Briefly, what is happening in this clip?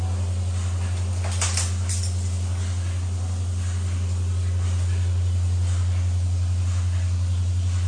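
A loud, steady low hum that does not change.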